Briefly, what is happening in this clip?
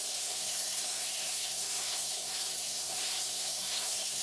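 Handheld rotary engraving tool running at a steady high speed, its motor giving a constant whine while the bit grinds into the glass surface with a continuous hiss.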